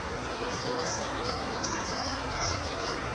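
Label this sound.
bird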